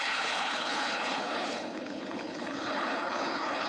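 Turbine engine of a large radio-controlled Panavia Tornado jet model in flight: a steady, loud jet whine and rush that dips briefly about halfway through.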